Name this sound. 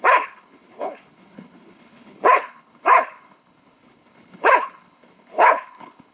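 dog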